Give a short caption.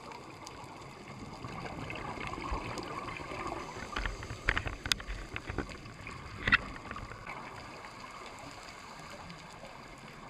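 Scuba regulator breathing heard underwater.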